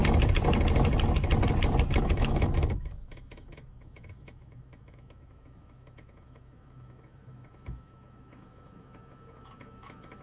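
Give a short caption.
Gondola cabin running over a lift tower's sheave rollers: a few thumps.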